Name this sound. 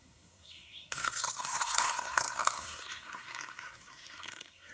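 pouring water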